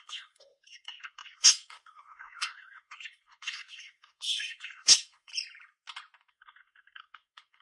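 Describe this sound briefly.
Budgerigars warbling and chattering without a break, laced with many short, sharp chirps and squawks.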